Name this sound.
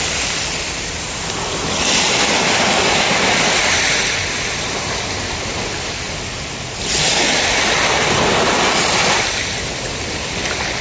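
ocean waves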